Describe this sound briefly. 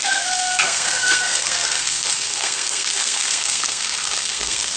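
Small river fish frying in hot oil in an iron wok.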